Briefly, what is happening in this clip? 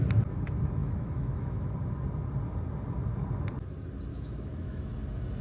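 Steady road and engine rumble heard from inside a moving car, with traffic passing.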